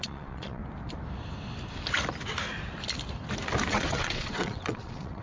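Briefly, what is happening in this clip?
A landing net being grabbed and brought forward in a kayak.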